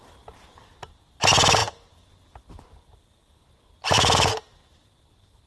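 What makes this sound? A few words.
airsoft gun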